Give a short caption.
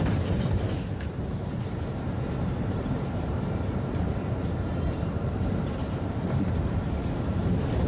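Ride noise of a Mercedes-Benz Citaro C2 city bus under way.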